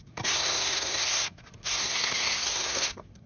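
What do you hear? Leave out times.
A round hand-held abrasive puck scraped back and forth along the steel blade of a rusty crosscut saw in repeated strokes.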